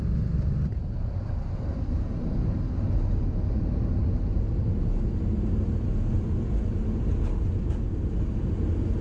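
Steady rumble and rush inside a Boeing 737-800's cockpit during the takeoff roll, with its CFM engines at takeoff thrust and the wheels running down the runway. The low rumble changes character about a second in.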